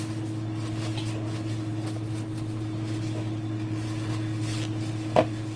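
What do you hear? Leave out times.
Paper towels rustling and light knocks and clicks as a raw whole chicken is patted dry by hand over a plastic colander, over a steady low hum.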